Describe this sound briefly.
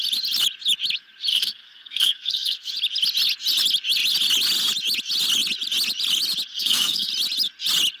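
Juvenile ospreys calling from the nest: a rapid, continuous series of high, piercing chirps that never lets up.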